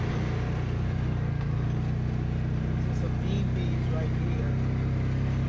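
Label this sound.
UTV engine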